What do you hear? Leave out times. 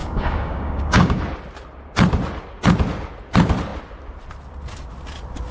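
Four loud gunshots from a competitor shooting a practical-shooting stage.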